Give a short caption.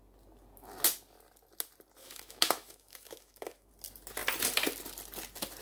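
Cardboard box being opened by hand: packing tape and cardboard flaps being torn and pulled, with several sharp clicks along the way.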